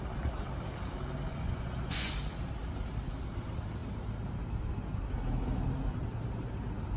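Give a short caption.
Diesel engine of a flatbed truck with a UNIC knuckle-boom crane running as the truck drives slowly past.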